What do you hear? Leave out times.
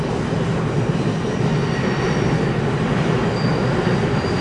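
Covered hopper cars of a CN grain train rolling across a steel trestle bridge: a steady, loud rumble of wheels and cars on the bridge, with a faint high squeal at times.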